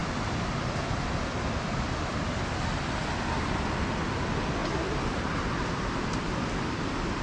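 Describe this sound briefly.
Steady rush of water from the creek's rapids, an even noise with no breaks.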